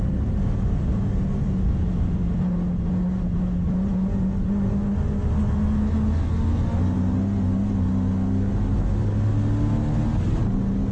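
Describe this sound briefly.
Opel Kadett historic racing car's four-cylinder engine heard from inside the cabin at racing speed. It revs hard, with its pitch climbing and dropping in steps again and again as it changes gear through the corners.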